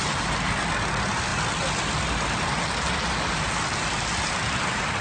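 Steady low rumble with a hiss above it: outdoor background noise with no distinct event standing out.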